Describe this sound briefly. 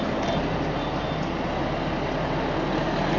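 Road and engine noise of a Volvo FH lorry on the move, heard inside the cab.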